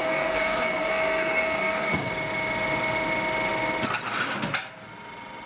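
Double-layer roof-sheet roll forming machine running, its drive and rollers giving a steady mechanical whine made of several held tones. About four seconds in comes a short, noisy, rattling burst, after which the running sound is quieter and slowly builds again.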